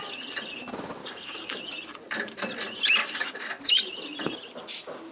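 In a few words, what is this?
budgerigar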